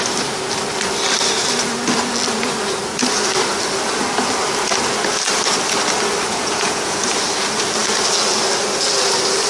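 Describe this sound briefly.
Honeybees on an opened hive's brood frames buzzing in a faint, steady hum.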